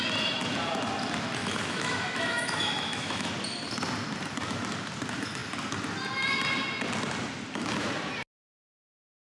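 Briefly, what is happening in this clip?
Several basketballs being dribbled on a hardwood gym floor.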